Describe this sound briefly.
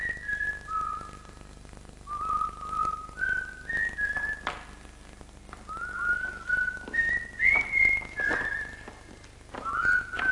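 A person whistling a tune in short phrases of held notes, each phrase mostly climbing step by step, with a few sharp clicks in between.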